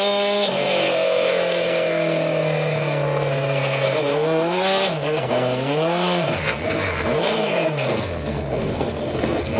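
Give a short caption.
Mini super stock race car's engine heard from inside the cockpit.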